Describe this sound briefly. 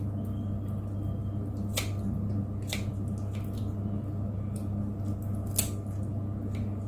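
Kitchen scissors snipping raw chicken meat and sinew away from the wing bone while deboning.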